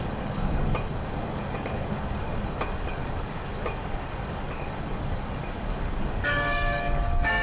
Alte Str., Forbach, Deutschland - Black Forest village at midnight
Langenbrand, a small village in the northern black forest, recording time 1 minute before and after midnight, wind, metal, wood and glass sounds, church bells